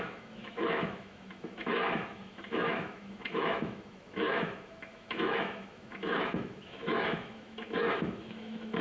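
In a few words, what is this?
saw file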